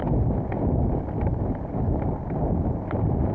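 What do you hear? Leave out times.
Wind buffeting the microphone of a camera riding on a mountain bike, a dense low rumble that swells and dips, with scattered sharp clicks and rattles from the bike going over rough ground.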